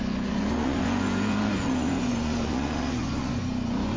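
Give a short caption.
Kawasaki Brute Force 750 ATV's V-twin engine revving up and down, its pitch rising and falling again and again while it is ridden.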